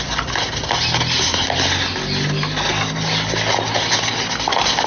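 Pleated origami paper being pinched and creased by hand: quiet paper rustling with scattered small crackles and clicks as the folds are pressed firm.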